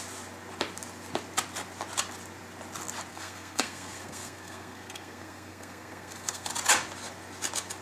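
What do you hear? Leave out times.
A small blade scraping and picking at the packing tape and cardboard of a mailing box, irregular scratches and clicks.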